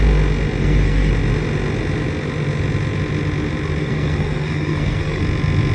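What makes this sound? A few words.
electrical hum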